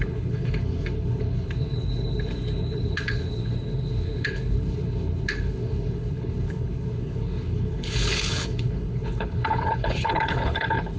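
Small metal clicks and scrapes of a hand tool working on a small air-cooled engine's crankshaft end, with a short scrape about seven and a half seconds in. Near the end the engine is knocked and scraped as it is tipped over on the wooden bench, all over a steady low hum.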